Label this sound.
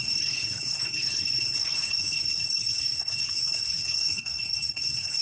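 insects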